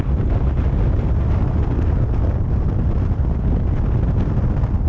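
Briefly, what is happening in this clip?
Cessna 182 engine and propeller running steadily, picked up by an exterior camera with heavy wind buffeting on its microphone.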